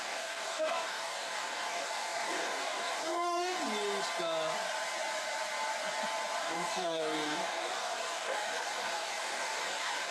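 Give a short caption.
Hand-held hair dryer blowing steadily with a faint whine.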